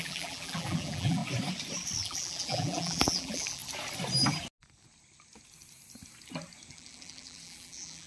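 River water slapping and gurgling irregularly against a small wooden boat's hull. It cuts off abruptly about halfway through, leaving a much quieter river ambience with a few light clicks.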